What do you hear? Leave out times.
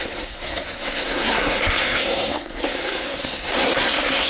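Wet sponges being squeezed by hand: about four separate squeezes of crackling, wet noise.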